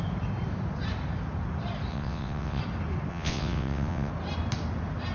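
A basketball bouncing on an outdoor court: two sharp bounces about a second and a half apart in the second half, over a steady low city rumble, with faint high chirps every second or so.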